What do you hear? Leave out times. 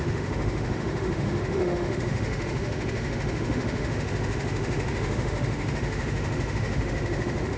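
Go-kart engine idling steadily, an even drone that holds without revving.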